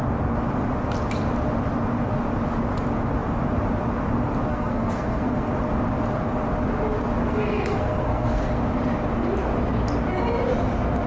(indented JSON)
{
  "title": "Neustadt-Nord, Cologne, Germany - parking area near railroad",
  "date": "2012-12-04 22:30:00",
  "description": "parking in front of dance center, people leaving the building, drops, trains, early winter night ambience\n(Sony PCM D50)",
  "latitude": "50.94",
  "longitude": "6.93",
  "altitude": "54",
  "timezone": "Europe/Berlin"
}